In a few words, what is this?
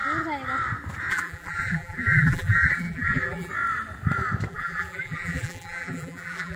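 bird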